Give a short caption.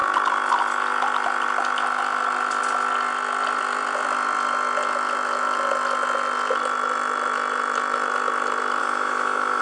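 Capsule coffee machine (Nescafé Dolce Gusto type) brewing a cup: its pump running with a loud, steady hum and whine while coffee streams into the cup.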